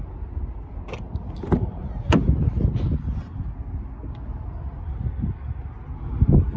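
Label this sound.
car door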